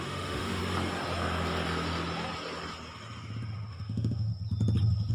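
A motor vehicle engine running steadily, joined from about two and a half seconds in by a heavier, irregular low rumble.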